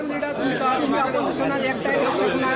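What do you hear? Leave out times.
Several men talking over one another at once: an argument in crosstalk, no single voice clear.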